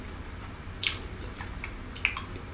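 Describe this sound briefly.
A drink sipped through a straw: a few short, faint wet slurps and clicks, spread out with pauses between them.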